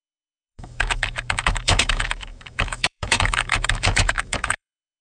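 Computer keyboard typing: a quick, uneven run of key clicks that starts about a second in, breaks off briefly just after three seconds, then carries on and stops shortly before the end.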